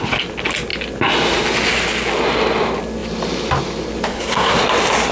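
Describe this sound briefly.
A rag with baby oil rubbing and wiping over the plastic body of a 1983 G.I. Joe Skystriker toy jet, with a few small clicks and knocks as the toy is handled.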